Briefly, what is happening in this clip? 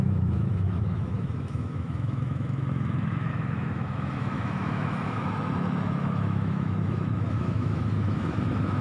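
Road traffic: motorcycles and cars passing on a city street.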